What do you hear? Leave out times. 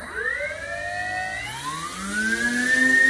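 The two electric motors of a VQ Models Twin Otter RC model spinning up their propellers.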